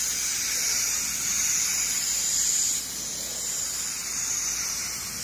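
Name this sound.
spray gun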